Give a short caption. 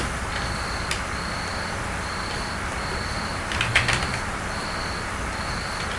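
Computer keyboard keystrokes, faint and scattered: a few single clicks and a short cluster of them, as words are typed one by one.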